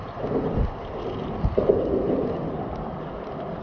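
Wind rumbling on the microphone, steady and low, with a sharp knock about one and a half seconds in.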